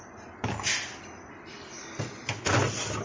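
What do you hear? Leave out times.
Plastic food containers and bowls being handled in a refrigerator.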